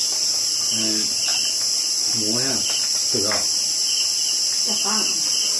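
Steady, high-pitched chorus of night insects, unbroken throughout. Brief snatches of quiet voices from the diners come in over it a few times.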